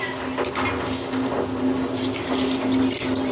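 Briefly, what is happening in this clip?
Handfuls of raw rice dropped into a stainless steel pot of hot water, with light splashing and a few small clicks, over a steady low hum.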